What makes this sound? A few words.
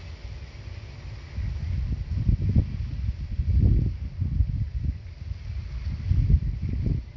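wind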